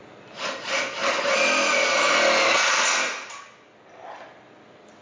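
A cordless drill drives a 3.5-inch self-drilling screw into a galvanized steel C-channel. It starts in two short bursts, then runs steadily for about two seconds while the drill point cuts through the steel, and stops near the middle.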